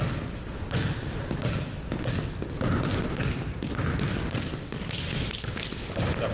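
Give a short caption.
Quick footsteps of sneakers on a hardwood gym floor during an agility-ladder and mini-hurdle footwork drill.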